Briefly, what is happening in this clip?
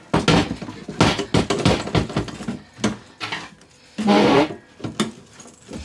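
A screwdriver and a pry bar clanking and scraping against the metal case of a small biometric pistol safe as its lid edge is pried at, in irregular runs of sharp metallic knocks with short pauses between.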